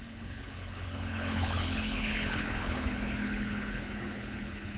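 A motor engine running with a steady low hum, swelling to its loudest about two seconds in and then easing off.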